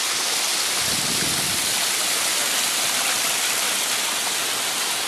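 Water cascading down a rock face in a small forest waterfall, a steady loud rush.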